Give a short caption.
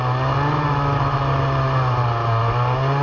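Two-stroke chainsaw idling.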